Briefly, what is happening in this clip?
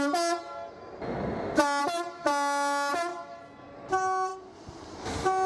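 Class 66 diesel freight locomotives' horns sounding multi-tone sequences: quick runs of short blasts switching between pitches, with a few longer held notes.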